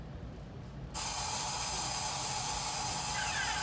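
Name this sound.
compressed air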